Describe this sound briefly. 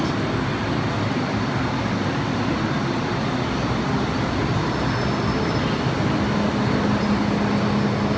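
Hong Kong MTR M-Train pulling into an underground platform and coming to a stop: a steady rumble of wheels and running gear.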